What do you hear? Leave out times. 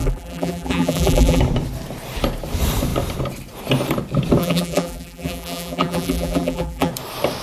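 Steel transmission parts in an open 1995 Honda XR250R crankcase half clicking and scraping as the shift-fork pin is worked through the shift forks.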